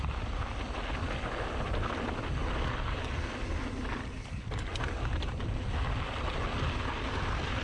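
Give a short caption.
Mountain bike rolling down a dry dirt singletrack: tyres crunching over loose dirt and gravel, with wind rumbling heavily on the microphone and a few sharp clicks and rattles from the bike.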